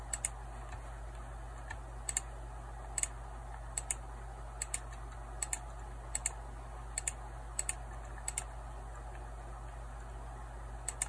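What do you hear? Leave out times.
Scattered, irregular clicks of a computer keyboard being typed on, over a steady low hum.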